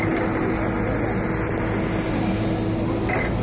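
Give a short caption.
Tata Hitachi hydraulic excavator's diesel engine running steadily at a low hum.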